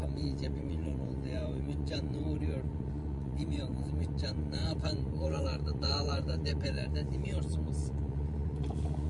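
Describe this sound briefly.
Lorry's diesel engine droning steadily inside the cab while on the move, with a voice talking now and then over it.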